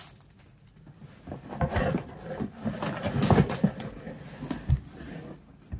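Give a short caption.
Handling noise from unpacking: plastic wrapping rustling and microphone-kit parts clicking and clattering in a cardboard box.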